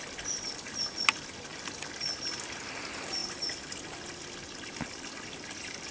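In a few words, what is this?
bird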